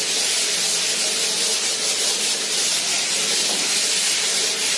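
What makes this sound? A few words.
chalkboard eraser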